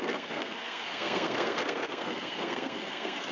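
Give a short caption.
Whirlpool Aero Car cable car running along its steel support cables: a steady rushing rumble, with faint high squeaks now and then.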